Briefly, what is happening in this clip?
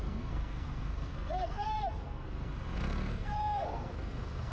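Steady low rumble of an idling vehicle engine on a street, with people talking in the background and occasional sharp knocks.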